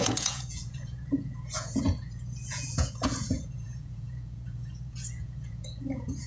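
Scattered light knocks and clinks of small objects being handled at a desk, close to the phone's microphone, over a steady low hum of room noise.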